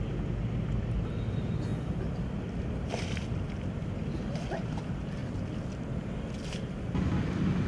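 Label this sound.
ambient noise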